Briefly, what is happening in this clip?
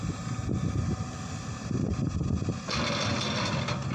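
Tracked excavator working a trench: its diesel engine runs steadily under load as the bucket digs.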